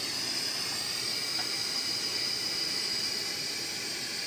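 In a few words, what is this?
hiss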